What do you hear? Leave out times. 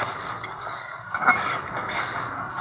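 Sliced onions and ginger-garlic paste sizzling in hot oil in a kadhai while a metal spoon stirs and scrapes against the pan.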